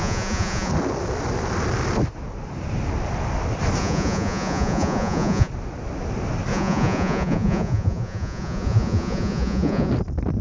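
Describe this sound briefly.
Freefall wind rushing over a skydiver's helmet-camera microphone: a loud, steady rush that surges and dips.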